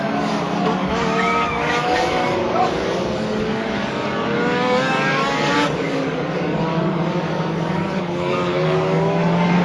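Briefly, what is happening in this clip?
Several figure-8 race cars' engines running and revving together as they lap the track, pitches rising and falling as cars accelerate and pass, with a few short tire squeals.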